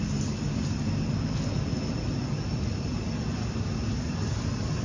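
Steady low background rumble with a faint, thin, high steady whine above it. Nothing starts or stops.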